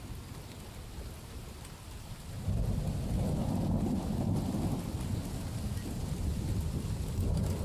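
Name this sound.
thunder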